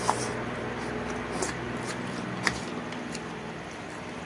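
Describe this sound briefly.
Steel spoons scraping and clinking against steel plates as two people eat instant noodles, heard as scattered sharp clicks over a steady low hum.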